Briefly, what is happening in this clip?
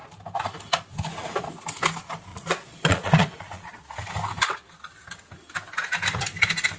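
Plastic case of an HP 0957-2231 printer power adapter being pried open with a flat screwdriver: irregular clicks, knocks and cracks of the plastic and the tool.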